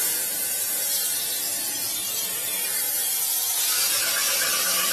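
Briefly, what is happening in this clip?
Flex-shaft drain-cleaning machine running, its spinning cable working inside the drain pipe to break up leftover cement. It makes a steady whirring hiss that shifts in pitch and loudness several times.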